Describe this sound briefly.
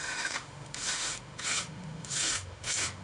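A series of uneven scraping strokes, about half a dozen.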